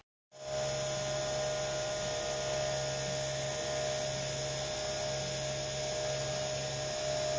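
CNC mill's spindle and end mill cutting a 6082 aluminium block under flood coolant: a steady high tone over the hiss of the coolant spray, starting abruptly about half a second in. This is the machining of the part's tall outer wall.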